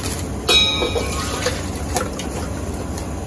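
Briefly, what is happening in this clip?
Kombu dashi in an aluminium saucepan on a gas burner coming to the boil, with a steady bubbling rush.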